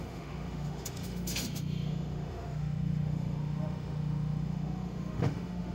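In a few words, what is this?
metal fittings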